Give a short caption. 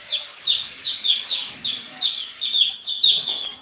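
A flock of budgerigars chattering.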